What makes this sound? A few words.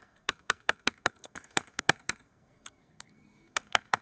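mallet and chisel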